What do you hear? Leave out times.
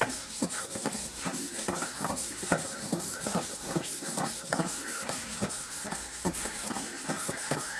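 Micro hexapod robot walking on a plywood board: its cheap HexTronik micro servos whirring and grinding as the legs move, and its feet tapping and scraping on the wood in quick, irregular ticks.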